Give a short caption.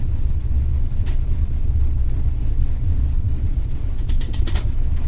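Cab noise of an EP07 electric locomotive running along the line.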